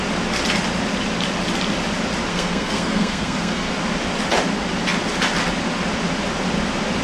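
Clear plastic tackle box of sinkers being handled: light plastic clicks and rattles, with one sharp click a little past halfway, over a steady background hum.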